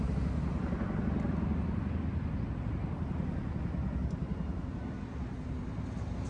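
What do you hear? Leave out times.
Busy city road traffic.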